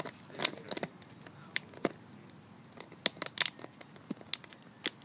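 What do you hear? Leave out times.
A dog biting and pawing a thin plastic water bottle: irregular sharp crackles and clicks of the plastic crinkling.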